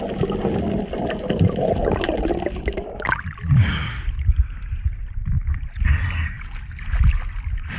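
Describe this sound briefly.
Water heard underwater: a muffled gurgling wash with low thumps and knocks.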